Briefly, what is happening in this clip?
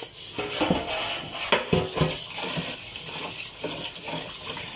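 Kitchen tap running into a metal rice-cooker inner pot as rice is rinsed.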